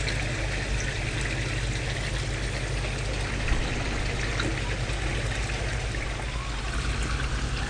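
Koi pond water trickling and splashing steadily over a low, steady rumble.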